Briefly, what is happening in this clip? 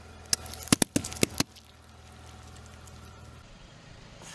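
A car tyre rolling over and crushing small objects such as apples and plastic jelly cups.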